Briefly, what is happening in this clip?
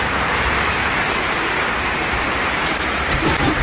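Steady rain falling on a wet concrete rooftop.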